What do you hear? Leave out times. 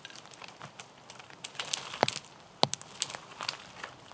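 Dead conifer branches and twigs snapping and crackling as they are pulled free and dragged through brash underfoot. The cracks come irregularly, several of them sharp and loud.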